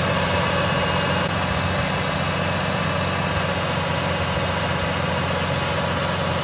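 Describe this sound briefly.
Case IH Magnum tractor's diesel engine running steadily under load while it drives the grain cart's unloading auger, as corn pours into a semi trailer.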